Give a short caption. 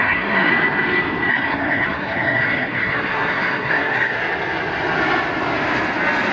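Boeing 757-300 airliner's twin jet engines at takeoff thrust as it climbs out: a loud, steady, rough jet noise.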